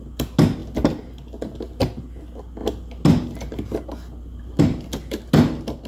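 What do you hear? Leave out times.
IBOSAD GC-1 manual hydraulic copper press tool being pumped by hand, its pump mechanism clicking and knocking with each stroke as the jaws close on a copper press coupling.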